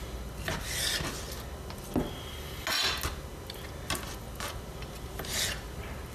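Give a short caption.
Kitchen knife slicing raw chicken breast into strips on a plastic cutting board.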